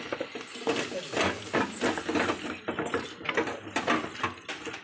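Wooden spatula stirring thick masala in a metal pot: irregular scraping and knocking against the pot, with a few sharper knocks about one and a half seconds in and again about four seconds in.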